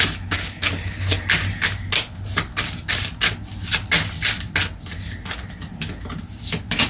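A deck of tarot cards shuffled by hand: a long, irregular run of soft, quick card clicks and slaps, several a second.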